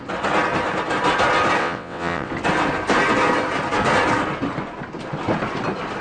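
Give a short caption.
Furniture, shelves and loose household objects rattling and knocking as a room shakes in an earthquake.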